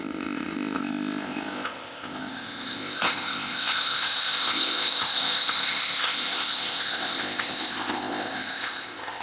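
Model Class 08 shunter locomotive running with its coaches on toy sectional track: a small electric motor hums and whirs, and the wheels click over the rail joints. One sharp click comes about three seconds in, followed by a high steady whine as the train passes close.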